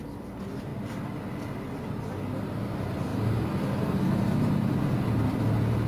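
Mercedes-Benz Citaro C2 city bus running while stopped, a steady low engine sound that grows louder about halfway through.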